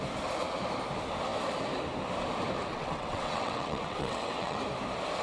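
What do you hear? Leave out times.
Electric-hauled intermodal freight train passing close by.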